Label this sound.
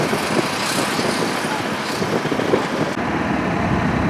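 siren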